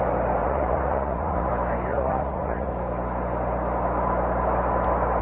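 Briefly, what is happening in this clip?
Static hiss on the Apollo 8 air-to-ground radio link, with a steady hum under it and faint, unintelligible voice traces in the noise.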